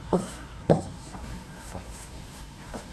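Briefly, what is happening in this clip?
Writing on the glass of a touchscreen whiteboard.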